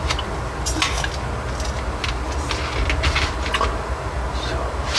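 Light clicks and taps of a grey plastic miniature sprue being handled and laid on a desk. A few sharp clicks come near the start and about a second in, with softer taps later.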